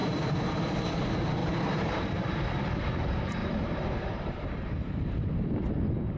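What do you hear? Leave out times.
Boeing C-17A Globemaster III's four Pratt & Whitney F117 turbofans at takeoff power as the airlifter climbs away, a steady jet noise with a faint whine sliding slightly lower in pitch.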